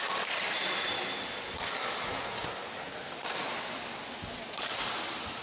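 Badminton rally: rackets striking the shuttlecock, with three sharp hits about a second and a half apart and fainter taps between.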